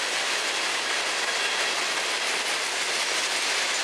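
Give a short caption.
Long freight train of steel open-top hopper cars rolling steadily past: the even running noise of steel wheels on the rails.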